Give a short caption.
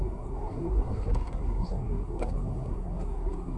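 Car driving noise picked up by a dashcam: a steady low road-and-engine rumble with occasional light knocks.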